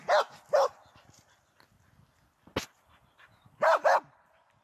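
A dog barking: two quick barks early on, then two more about four seconds in, with a single sharp click or snap in between.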